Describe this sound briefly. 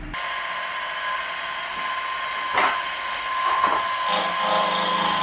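Milling machine running with a face mill taking a facing cut across a small metal casting: a steady motor hum and whine with the rough noise of the cut.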